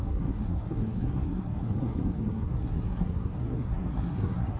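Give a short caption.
Wind buffeting the microphone of a camera riding along on a moving bicycle.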